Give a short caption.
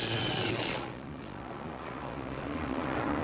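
Cordless drill driving self-tapping screws into a vehicle's body shield, running in short spurts.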